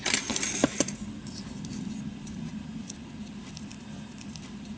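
Small plastic model-kit parts (a Gunpla fin funnel attachment) being handled and fitted together in the fingers: a short patter of light plastic clicks and rustling about half a second in, then scattered faint ticks.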